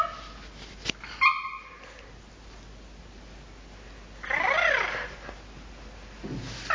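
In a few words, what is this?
cat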